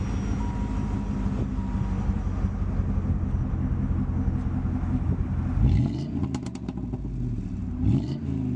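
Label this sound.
car engine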